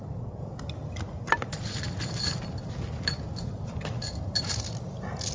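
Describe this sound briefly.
Camping gear clinking and clicking as it is handled.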